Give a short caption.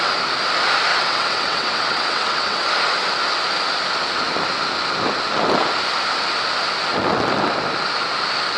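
Cessna T210 in flight, heard as a steady rush of airflow over the camera microphone, with the engine's even drone underneath.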